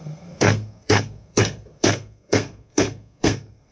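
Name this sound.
knocking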